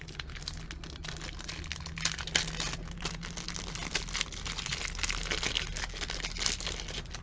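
Clear plastic wrapper crinkling as a lipstick is handled and unwrapped from its sleeve, a dense crackle that stops about a second before the end.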